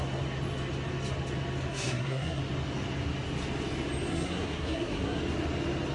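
Steady low engine hum and rumble of a city bus, heard from inside the passenger cabin. A short hiss comes about two seconds in.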